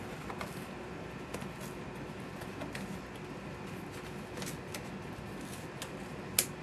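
Old household scissors cutting open a large, heavily taped mailing envelope: faint scattered snips and crinkling, with one sharper snip about six and a half seconds in.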